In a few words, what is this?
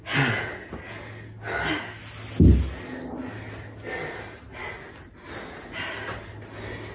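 breathing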